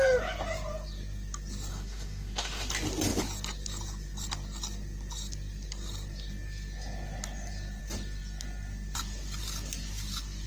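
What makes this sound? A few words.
rooster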